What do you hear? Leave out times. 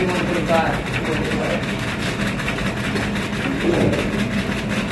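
Hand-cranked antique cocktail-shaking machine running: its flywheel is turned steadily by hand, shaking several metal shaker cups with a fast, even mechanical chatter.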